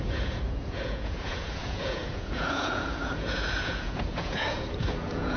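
Muffled gasping and snorting breaths of a man being smothered, a hand clamped over his mouth, with a few short knocks of struggling in the second half.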